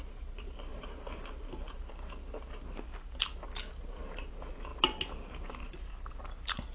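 Close-miked chewing of a mouthful of homemade meat cutlet, with wet mouth sounds throughout and a few sharp clicks scattered through the middle and later part.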